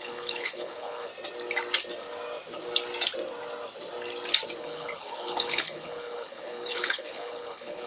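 Electrolux Turbo LT12B top-loading washing machine agitating a load on its high water level: water sloshes and splashes in a regular rhythm, a surge about every second and a quarter, over a motor hum that cuts in and out with each stroke.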